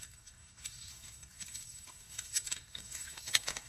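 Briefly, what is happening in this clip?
Pliers clicking and scraping on a wheel hub's axle nut as the cotter pin is worked out, with scattered small metal clicks.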